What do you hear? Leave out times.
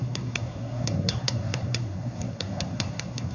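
A run of small, sharp clicks and crackles from hands handling a paper candy wrapper and a lollipop on a plastic stick.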